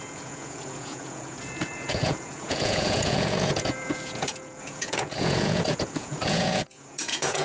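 Industrial lockstitch sewing machine stitching nylon webbing onto a fabric piece in several short runs of about a second each, with a faint hum between runs. It stops suddenly about six and a half seconds in, followed by a few sharp clicks.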